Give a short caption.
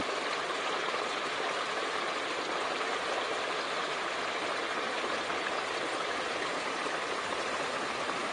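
A few footsteps crunching in snow.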